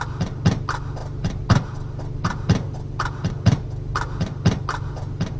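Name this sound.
clock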